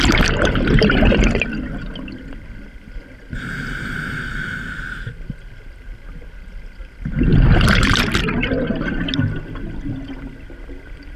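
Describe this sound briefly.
Scuba diver breathing on a regulator underwater: a steady hiss of each inhale through the demand valve.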